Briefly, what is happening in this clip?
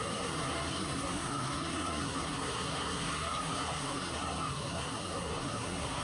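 A large John Deere four-wheel-drive tractor's diesel engine running steadily under load as the tractor pushes chopped silage up a pile with its front blade.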